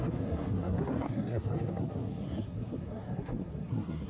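Wind buffeting the microphone on a moving vehicle, with uneven rumbling road and traffic noise. It eases a little after about two seconds.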